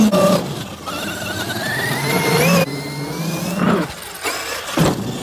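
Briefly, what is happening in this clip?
Traxxas XRT RC monster truck's brushless electric motor whining as it is driven hard on sand, its pitch rising and falling over and over with the throttle, with sharp knocks and sand spray from the paddle tyres.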